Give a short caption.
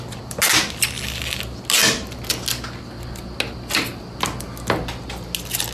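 Handling noise from a phone held against the hand or clothing: irregular sharp clicks, knocks and rustles on its microphone, some loud, over a faint steady low hum.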